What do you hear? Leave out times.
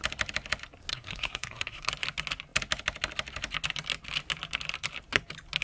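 Close-up chewing of Haribo mini gold-bear gummies, with wet chews and bites, mixed with keystrokes on a brown-switch mechanical keyboard. The keystrokes are quiet clacks typed in runs.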